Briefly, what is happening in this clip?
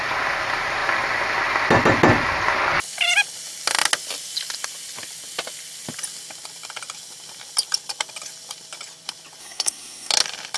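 Vegetables sizzling in oil in a stainless steel skillet.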